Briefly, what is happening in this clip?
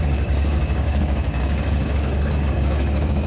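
Drag race cars at the starting line.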